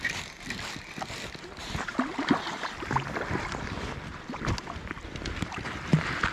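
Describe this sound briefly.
A hooked rainbow trout thrashing and splashing at the surface of a small stream, over the steady rush of the flowing water.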